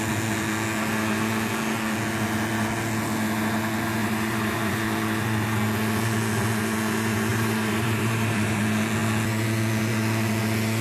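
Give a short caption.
PulsFog K-10 thermal fogger's pulse-jet engine running steadily with a loud, even drone as it pumps out insecticide fog.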